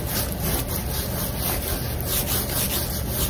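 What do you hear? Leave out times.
A diamond painting canvas being rolled up by hand, its paper backing rubbing and rustling, over a steady low hum.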